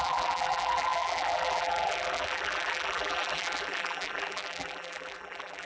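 Audience applauding, fading out steadily. A held high tone sounds over it for about the first two seconds.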